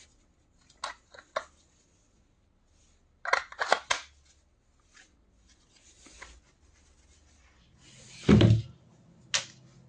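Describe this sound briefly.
Black Kydex sheath sanded against the green abrasive belt of a belt grinder.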